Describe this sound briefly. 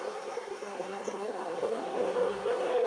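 EMD GT46ACe (WDG4D) diesel-electric locomotive approaching from a distance.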